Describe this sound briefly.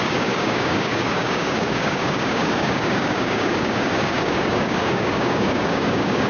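A fast river running over rapids: a loud, steady rush of white water with no let-up.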